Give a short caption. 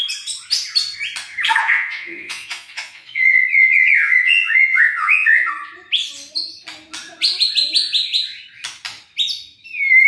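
White-rumped shama (murai batu) singing a long run of varied whistled phrases and quick trills, with bursts of rapid clicking notes, broken by short pauses.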